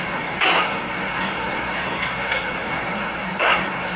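Two sharp clunks about three seconds apart, with lighter clicks between, as a balance bike's rear wheel, its axle nuts loosened, is worked out of the frame's dropouts.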